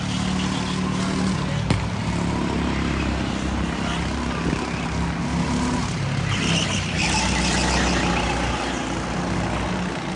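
Go-kart engines running as karts lap the track, their engine note shifting up and down as they pass. There is a sharp click about one and a half seconds in.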